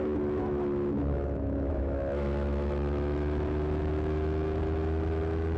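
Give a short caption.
Sport motorcycle engine under way at speed, heard from the bike itself.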